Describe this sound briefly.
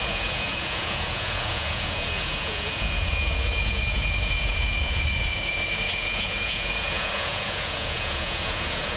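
Large jet engine running steadily at high power, a high turbine whine over a low rumble.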